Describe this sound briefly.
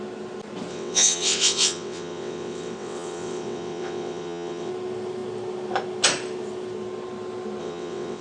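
Short bursts of metal clinking and clattering at intervals, from steel tooling such as a machine vise and stock being handled on a CNC mill, over a steady machine hum.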